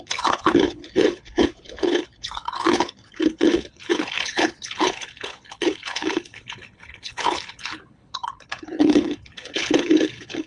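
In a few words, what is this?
ice chewing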